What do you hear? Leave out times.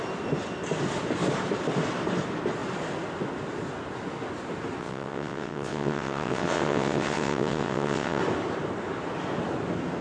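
Double-stack intermodal container well cars rolling slowly by on steel rails. A steady rumble of wheels on track runs under irregular clicks and clacks from the wheels and cars.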